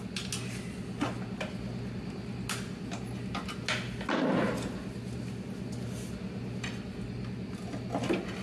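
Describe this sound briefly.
Hand tools clinking against metal as bell-housing bolts are worked loose on a Jaguar E-Type engine.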